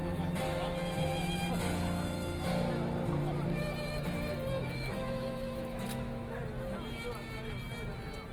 Liberty Square, Taipei - No Nuke
Opposed to nuclear power plant construction, Binaural recordings, Sony PCM D50 + Soundman OKM II
中正區 (Zhongzheng), 台北市 (Taipei City), 中華民國, 3 May